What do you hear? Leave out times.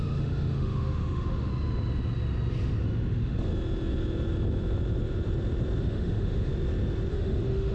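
Honda VFR800's V4 engine running at road speed, heard on board over a steady rush of wind.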